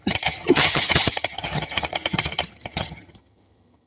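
Ground fountain firework spraying sparks with a rapid crackle of sharp pops, loudest about a second in, thinning out and stopping about three and a half seconds in as it burns out.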